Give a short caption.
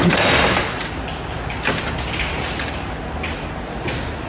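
Stiff plastic push-pin retainers being worked out of a Chevy Avalanche's plastic grille: four bursts of sharp clicks and knocks of plastic and tool, with pauses between.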